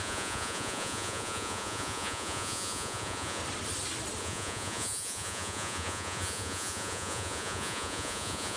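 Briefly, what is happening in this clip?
Loaded oil tank cars of a freight train rolling past: a steady rumble of steel wheels on rail with clacking over the rail joints and a faint high wheel squeal.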